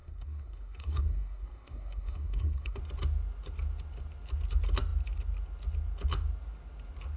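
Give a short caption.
Typing on a 60% mechanical keyboard fitted with Gazzew Boba U4 silent tactile switches and blank PBT keycaps.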